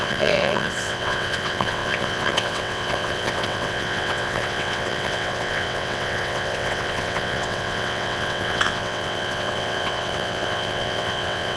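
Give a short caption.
KitchenAid Classic tilt-head stand mixer running steadily, its electric motor giving a constant hum with a high whine as the beater works thick cream cheese cheesecake batter.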